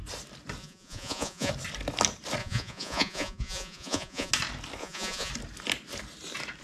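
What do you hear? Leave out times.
Hands squishing and kneading slime, a dense run of irregular small clicks and crackly pops.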